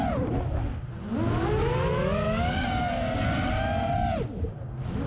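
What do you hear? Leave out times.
Hobbywing 2405 2250kv brushless motors on a 6-inch FPV quadcopter spinning HQ 6030 three-blade props, a layered whine that rises and falls with throttle over a low wind rush.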